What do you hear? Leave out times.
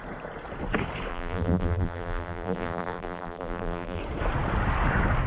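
Kayak paddle strokes splashing through open sea water, with wind rushing over the microphone; the splashing swells and fades irregularly.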